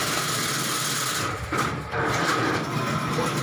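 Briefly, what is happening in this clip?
Automatic chain link fencing machine running: a steady, dense mechanical clatter from the wire-weaving mechanism.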